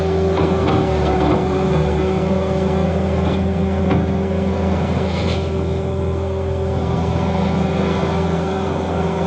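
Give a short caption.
Bobcat S650 skid steer loader's diesel engine running under load while the machine works its bucket.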